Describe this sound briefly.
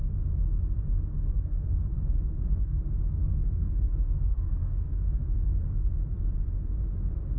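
Car driving along, a steady low rumble of engine and road noise.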